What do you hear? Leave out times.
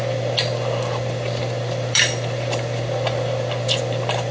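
Metal chopsticks and spoon clinking and scraping against a small stainless steel rice bowl as the last of the rice is scooped out: scattered, irregular clinks over a steady low hum.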